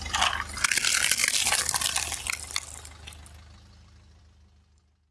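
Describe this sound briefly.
A car tyre rolling slowly over a plastic egg box full of eggs, the box and shells cracking with a burst of crackling over the car's low engine hum. After a sudden cut, the tyre crushes a pile of crunchy snack pieces with a longer, dense crunching crackle, close to the microphone.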